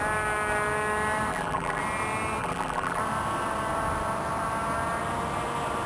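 Radio-controlled model airplane (a 600 Mini Pop) flying, its motor and propeller making a continuous whine. The pitch drops just after the start, wavers up and down as the plane passes and turns, and the sound grows louder near the end.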